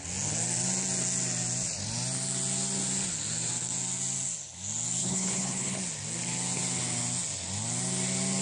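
A small engine running, its pitch sagging and recovering in a regular cycle about every second and a half, with a steady hiss on top. It cuts off suddenly near the end.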